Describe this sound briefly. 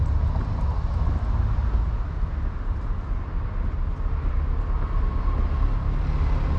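Street traffic ambience: vehicles passing with a steady low rumble of engines and tyres, swelling as cars go by.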